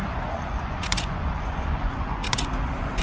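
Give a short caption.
Steady traffic noise from a busy multi-lane road. Over it.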